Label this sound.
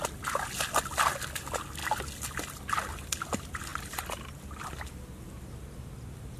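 footsteps in water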